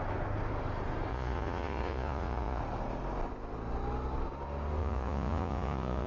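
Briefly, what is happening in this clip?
Motorcycle engine accelerating through the gears.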